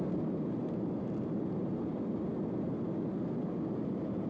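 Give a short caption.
Steady cabin noise inside a Boeing 737-500 in flight: the even, low rush of its CFM56-3 turbofan engines and air streaming past the fuselage, unchanging in level.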